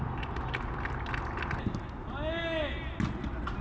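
Footballs being kicked on a grass training pitch: a string of sharp kicks and touches, with one much harder strike a little after three seconds in. Players' shouts come in between.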